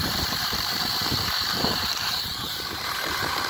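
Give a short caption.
Cordless 6-inch brushless mini chainsaw running and cutting through tree branches: a steady high motor whine with the chain's cutting noise.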